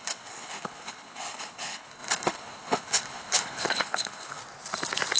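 A dog shaking itself off: a rapid rattle of ears and coat flapping, a short burst about three and a half seconds in, then a longer, louder one near the end.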